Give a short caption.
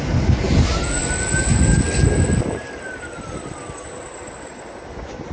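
Tyne and Wear Metro train running out of the platform and away.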